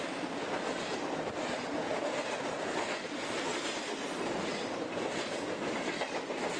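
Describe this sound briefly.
Freight train's cars rolling past at speed at close range: a steady loud rattle and rumble, with wheels clacking irregularly over rail joints.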